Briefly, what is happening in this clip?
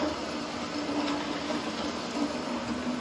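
Felder FD250 mortiser running steadily while its cutter is plunged and slid along the workpiece to cut a mortise, with a handful of sharp knocks from the levers and cutter along the way.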